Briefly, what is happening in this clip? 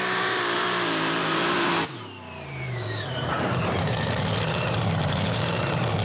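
Modified pulling tractor's engine running hard at high revs under load, its pitch wavering slightly.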